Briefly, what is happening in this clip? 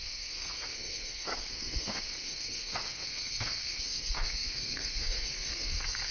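A steady, high-pitched insect chorus.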